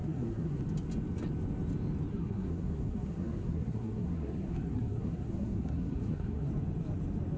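Steady cabin noise inside an Airbus A319 in flight: an even, unchanging roar of engines and airflow, heaviest in the low end.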